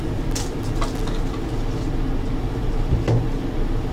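Hands handling a thick stack of trading cards: faint light ticks of the cards, then one sharp knock about three seconds in, over a low steady electrical hum.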